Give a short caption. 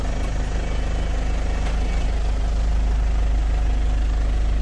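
Hyundai County minibus engine idling, heard from inside the cab as a steady low rumble.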